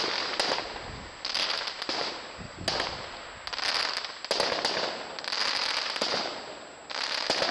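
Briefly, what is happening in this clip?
Aerial firework shells bursting.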